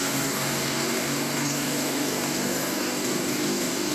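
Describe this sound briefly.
Mafell P1cc jigsaw at full speed and full pendulum action sawing through a 3-inch-thick pine block with a long wood blade.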